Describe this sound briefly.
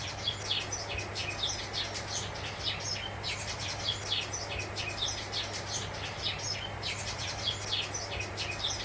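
Sparrows chirping busily, laid over a steady hiss of analog-TV static white noise.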